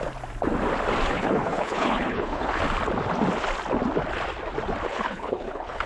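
Shallow seawater splashing and sloshing in an irregular, choppy way, with wind buffeting the microphone.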